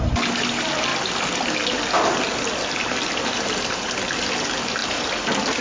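Commercial kitchen work: a steady rushing hiss, with scattered knocks and clinks of metal bowls, trays and a knife on a wooden cutting board, the loudest knock about two seconds in. A low hum cuts off just under half a second in.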